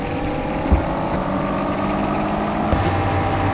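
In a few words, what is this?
hum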